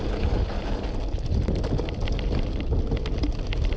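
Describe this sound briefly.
Wind rushing over the camera microphone as a mountain bike descends a loose, rocky trail, with tyres crunching over gravel and the bike rattling and knocking over bumps.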